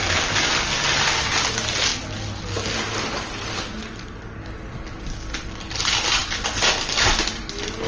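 Foil wrapper of a Panini Prizm basketball hobby pack crinkling as it is torn open and handled. About six seconds in, this gives way to a run of quick clicks and snaps from the stack of trading cards being flicked through.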